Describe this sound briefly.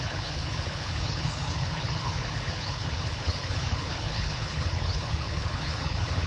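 Outdoor ambience: a steady low rumble under an even hiss.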